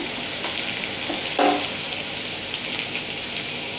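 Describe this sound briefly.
Butter sizzling as it melts in a hot kadai, a steady high hiss.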